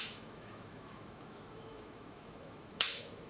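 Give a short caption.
Metal snap clips on a clip-in hair extension snapping shut into the hair.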